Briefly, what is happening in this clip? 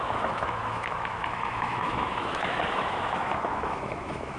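Wind buffeting the microphone over a steady rushing noise.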